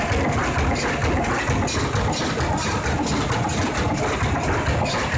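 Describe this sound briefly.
A 1450 folder gluer for lock-bottom boxes running at production speed: a steady low machine hum with a fast, even clatter as carton blanks feed through its belts and folding sections.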